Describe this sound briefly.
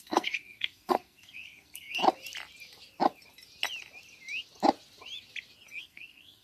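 A flock of peafowl chicks peeping continuously in many short, high chirps while they feed.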